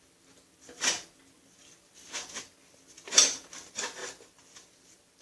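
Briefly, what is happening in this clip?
Scattered light metal clinks and knocks as a sheet-metal fender is handled and fitted back onto a Snapper rear-engine rider's frame.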